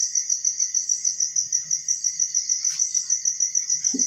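A cricket chirping steadily in the background: a fast, even run of high pulses, about eight a second.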